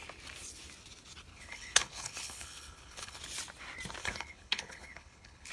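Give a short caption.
Paper pages of a handmade junk journal being turned and handled: soft rustling with scattered sharp taps.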